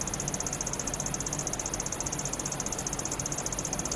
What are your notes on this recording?
an air conditioning unit makes a sharp rattle which spreads around among the apartment buildings and can be heard from long distances. there are dozens of such units in the area. their noise competing with crickets, pouring over the silence of summer night.